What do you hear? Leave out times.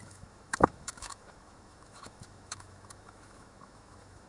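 Hands handling wires and plastic cable ties inside a plastic enclosure: four sharp clicks, the third the loudest, with soft rustling of the wires in between.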